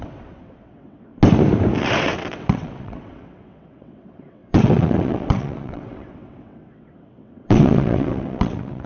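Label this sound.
firework cake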